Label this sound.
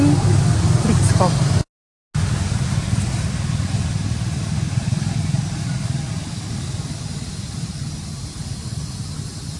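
engine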